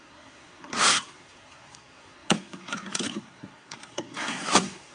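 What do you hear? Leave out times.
A string of separate clicks, clunks and rustles from gear being handled. First comes the latch and lid of a Land Rover Defender's side-mounted gear case.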